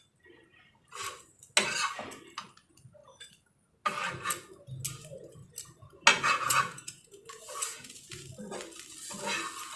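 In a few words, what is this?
spatula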